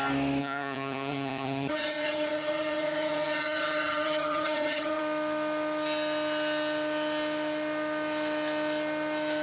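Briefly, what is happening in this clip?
Combination jointer-planer running with a steady motor and cutterhead hum while rough boards are fed through it.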